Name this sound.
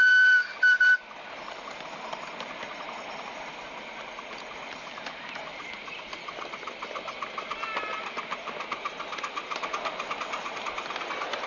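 miniature train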